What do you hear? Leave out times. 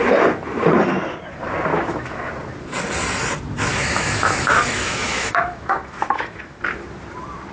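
Aerosol ether can spraying in a few hissing bursts.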